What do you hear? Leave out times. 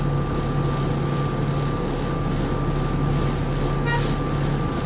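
Articulated transit bus's diesel engine running at a standstill, heard from inside the cabin as a steady low hum with a thin, steady high whine over it.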